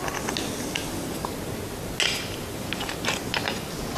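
Light plastic clicks and taps from handling a small screw-on tire-pressure sensor and its cover, with one sharper click about two seconds in and a few quick clicks near the end.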